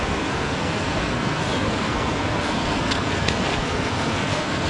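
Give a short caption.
Steady rushing of a mountain stream.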